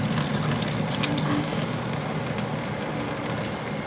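Noodle cooking water being drained from a saucepan into a kitchen sink: a thin stream splashing faintly and steadily.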